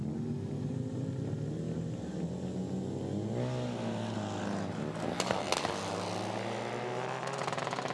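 Custom sprint motorcycle engine running and being revved at the start line of a drag sprint, with the revs rising and wavering about halfway through. A few sharp exhaust cracks follow soon after, and a rapid crackle comes near the end.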